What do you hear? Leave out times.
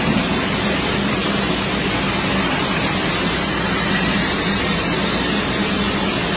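Angle grinder cutting steel.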